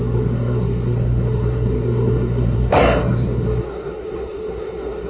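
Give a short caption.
A man drinking beer from a glass.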